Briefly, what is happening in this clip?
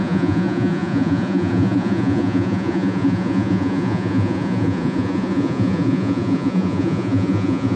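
Steady machine running.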